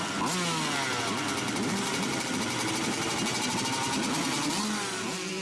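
Several small two-stroke youth motocross bike engines revving, their pitch rising and falling over each other. Near the end one settles into a steady idle.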